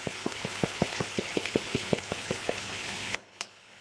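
Diced peppers, tomato and onion sizzling in olive oil in a sauté pan, with a quick, even popping about six times a second. The sizzle drops away abruptly about three and a half seconds in, leaving only a few faint pops.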